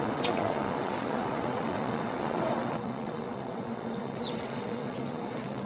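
Outdoor background noise with a few brief, high chirps from small birds around the feeder, spread over the middle and later part, over a faint steady low hum.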